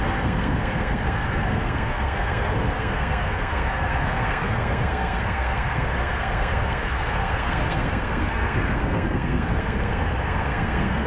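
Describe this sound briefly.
Steady rush of wind over a bicycle-mounted GoPro's microphone while riding at race speed, with a low rumble and a faint steady hum underneath.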